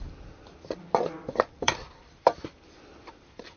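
Fork stirring pie dough in an enamelware bowl, clinking and scraping against the bowl in a few sharp, irregular clicks.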